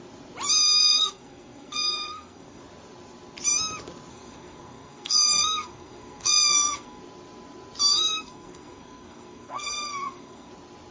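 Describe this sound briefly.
A kitten meowing over and over in high-pitched cries.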